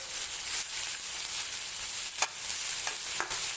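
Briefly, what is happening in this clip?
Grated raw banana, onion and green chillies sizzling in hot oil in a kadai, stirred with a metal spatula that scrapes and taps against the pan many times over the steady sizzle.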